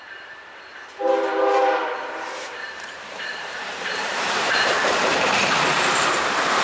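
Norfolk Southern freight 212's lead GE ES40DC locomotive gives one short horn blast about a second in, a horn salute to the trackside watcher. From about three and a half seconds in, the lead locomotives pass close by, the diesels running and the wheels clattering over the rails, growing louder.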